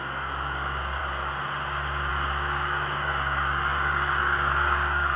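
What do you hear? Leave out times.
Bobcat skid-steer loader's engine running as it drives closer.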